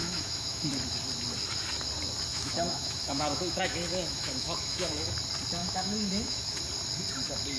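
Steady, high-pitched insect chorus, a continuous shrill drone, with faint voices in the background around the middle.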